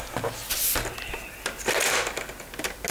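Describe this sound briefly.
The plastic screen bezel of an Acer Aspire 3 laptop being pried off the lid and fitted back by hand: irregular sharp clicks and plastic clatter as its retaining clips unsnap and catch.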